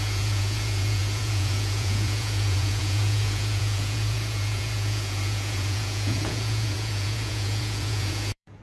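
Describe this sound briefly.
Electric vacuum pump of a vacuum-forming machine running with a steady hum and hiss, holding the heated acrylic sheet drawn down over the letter mould.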